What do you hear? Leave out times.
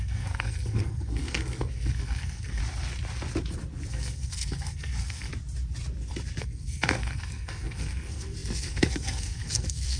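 Hands squeezing and crushing soft gym-chalk blocks coated in cornstarch and holi powder: a steady stream of soft crunches and crumbling.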